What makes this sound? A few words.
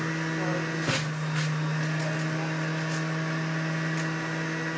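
juicer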